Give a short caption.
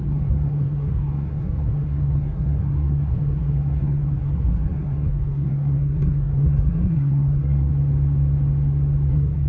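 Car driving along a highway.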